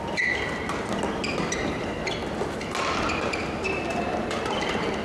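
Badminton rally: rackets strike the shuttlecock with sharp cracks, the loudest about half a second in and at about three seconds, with short squeaks from the players' shoes on the court mat between the hits.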